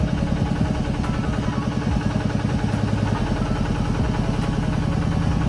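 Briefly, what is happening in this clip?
Water-well drilling rig's engine and hydraulic drive running steadily under load.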